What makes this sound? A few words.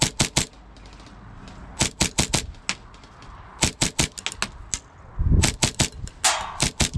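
airsoft gun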